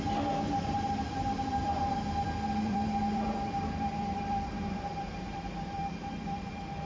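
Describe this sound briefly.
Siemens GTO-VVVF traction equipment of a 1994 C651 metro train whining in several tones that fall slowly in pitch as the train slows into the station, over the rumble of wheels on rail.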